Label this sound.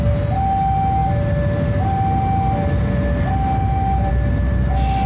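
level crossing alarm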